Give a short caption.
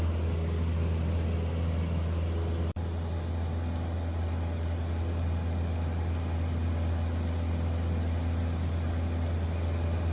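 Cessna 172's piston engine and propeller running with a steady low drone, its pitch holding constant.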